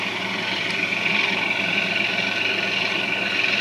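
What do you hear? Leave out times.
Steady engine drone from a shirasu fishing boat motoring into the harbour.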